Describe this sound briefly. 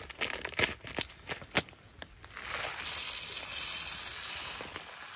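Plastic packaging crinkling and rustling, with small clicks and knocks from handling.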